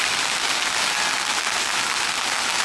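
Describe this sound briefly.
Steady, even rain-like hiss that does not change in level.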